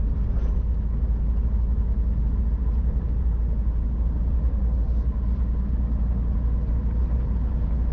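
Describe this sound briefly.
Scania R440 truck driving at a steady pace: a constant low engine drone and road rumble, with a few faint ticks now and then.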